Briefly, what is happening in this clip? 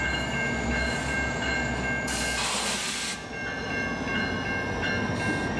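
Diesel freight train passing close by.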